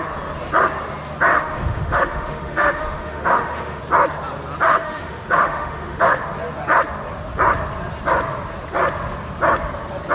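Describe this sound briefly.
Working dog barking steadily at a helper in a hiding blind: the IPO protection-phase hold and bark, where the dog has found the helper and guards him by barking without biting.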